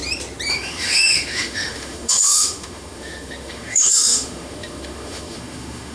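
Rainbow lorikeets calling: a few short chirps, then three harsh screeches about a second and a half apart, the second and third the loudest.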